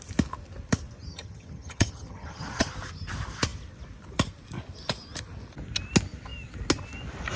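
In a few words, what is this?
knocking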